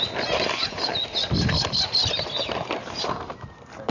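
A coil of flexible plastic horse-fence rail being rolled out over grass, with scattered scuffs and rustles. Birds chirp high and busily in the background.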